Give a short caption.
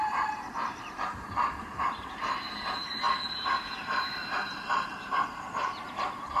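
Steam train sound.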